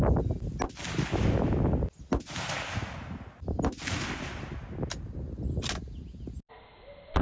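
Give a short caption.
A 6.5 Creedmoor bolt-action rifle, a Ruger American, fired from a bench rest: three sharp rifle shots.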